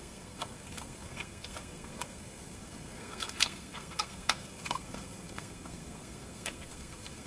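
Scattered light metallic clicks and taps as thumb screws are threaded through a cam-bearing installer plate into the engine case, the loudest few coming together about three and a half to four and a half seconds in, over near silence.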